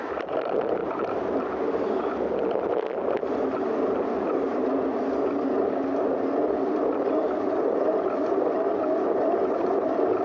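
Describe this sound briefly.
Steady, muffled rolling noise of a bicycle ridden along a paved bike path: tyres on asphalt and wind over the bike-mounted camera.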